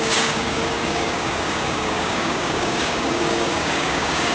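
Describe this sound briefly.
Kobelco hydraulic excavator's engine and hydraulics running steadily as it swings and digs crushed rock, with a few held tones over the drone.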